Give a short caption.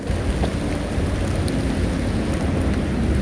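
Steady rain hiss, rain falling on water and wet ground, over a low rumble.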